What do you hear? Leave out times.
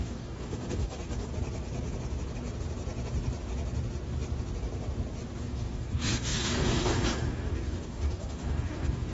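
Colored pencil being worked on paper in faint scratching shading strokes, with a couple of slightly louder rustles along the way.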